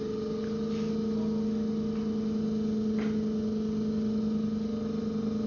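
Common-rail injector test bench running with a steady mechanical hum while it purges air from a Delphi diesel injector, the first stage before the test runs. A short click about three seconds in.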